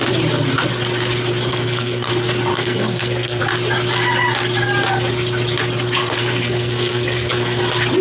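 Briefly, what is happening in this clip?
Close-miked crunching and chewing of uncooked white rice coated in peanut butter: dense, irregular crisp cracks as the hard grains break between the teeth, over a steady low electrical hum.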